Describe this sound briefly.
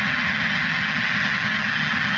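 Jet engines of a twin-engine widebody freighter running steadily at low power as it taxis: an even jet whine over a low rumble.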